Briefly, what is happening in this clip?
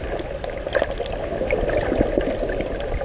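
Muffled underwater water noise as the camera moves through the sea, a steady low wash with scattered small clicks and a couple of sharper knocks.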